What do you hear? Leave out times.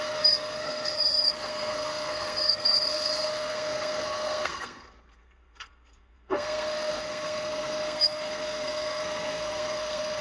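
Metal lathe running with a steady whine while turning a bronze part.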